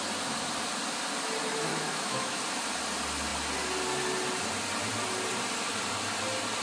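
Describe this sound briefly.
Rushing water of a mountain stream cascading over sloping rock slabs into a pool: a steady, even rush at a constant level.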